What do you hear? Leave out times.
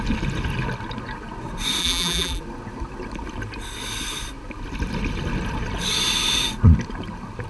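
Scuba diver breathing through a regulator underwater.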